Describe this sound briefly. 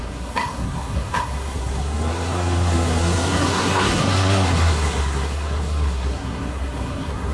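2019 New Flyer XD40 diesel city bus pulling away and driving past.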